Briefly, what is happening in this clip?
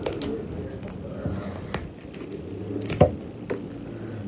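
Crab leg shell cracked and peeled by hand: a handful of sharp snaps of shell with soft, moist squishing between them as the meat is pulled free.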